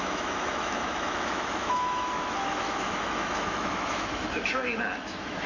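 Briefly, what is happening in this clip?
Diesel multiple-unit trains running and moving through a railway station, with voices on the platform.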